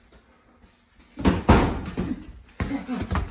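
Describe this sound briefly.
Soccer ball being kicked and bouncing on a hard concrete floor as two players scramble for it: a string of sharp thuds with scuffling footsteps.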